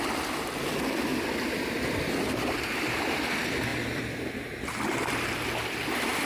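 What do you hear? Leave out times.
Small waves breaking and washing up on the beach.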